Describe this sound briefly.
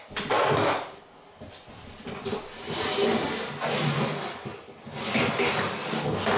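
Wooden skirting boards handled on a work table: scattered knocks and wood rubbing on wood as a board is shifted and an offcut is set against it.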